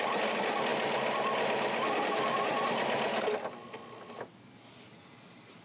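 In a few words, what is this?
sewing machine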